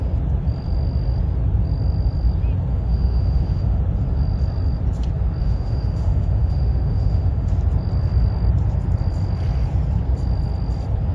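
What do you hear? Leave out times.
Low steady rumble of a large ship's engines moving slowly across the harbour.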